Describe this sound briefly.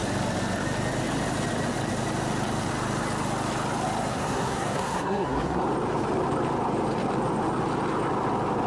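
7¼-inch gauge miniature train running on its track.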